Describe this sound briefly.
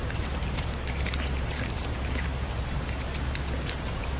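Munchkin cat chewing a raw cabbage leaf held out by hand: a run of small, crisp crunches.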